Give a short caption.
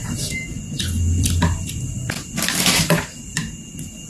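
A large crispy cracker being broken apart by hand into a bowl of soup, with many sharp, irregular crackling snaps.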